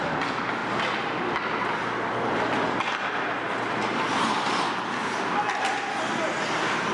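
Ice hockey play in an indoor rink: skate blades scraping the ice and occasional clacks of sticks and puck, over indistinct shouting voices, all steady and fairly loud.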